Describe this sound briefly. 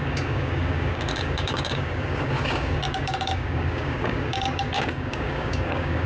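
Kitchen clatter.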